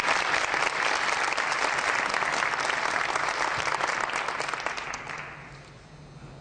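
Audience applauding, a steady patter of many hands clapping that dies away about five and a half seconds in.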